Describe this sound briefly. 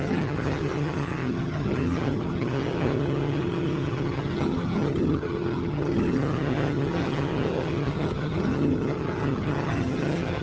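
Cannondale quad's single-cylinder four-stroke engine being ridden hard, its pitch rising and falling again and again as the throttle is worked and it shifts through the gears.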